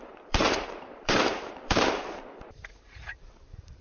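Three shots from a JSD Arms 1911 .45 ACP pistol, about two-thirds of a second apart, each followed by a long echoing decay.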